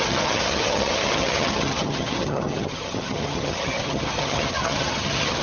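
Steady rush of a large waterfall crashing onto rocks, with wind and spray buffeting the microphone. The high hiss thins briefly about halfway through.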